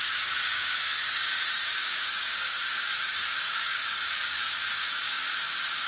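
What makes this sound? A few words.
pressure cooker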